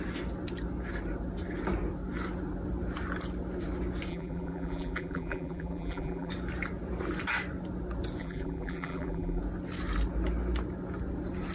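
Kitchen knife scraping soft roasted eggplant pulp off the leathery skin on a plastic cutting board: faint, repeated short scrapes and squishes, with a sharper knock about seven and a half seconds in.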